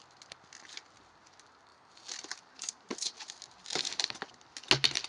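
Plastic garbage can bumping and scraping on concrete as a person stuck head-first inside it tips over and struggles, with rustles and scuffs and one loudest knock near the end.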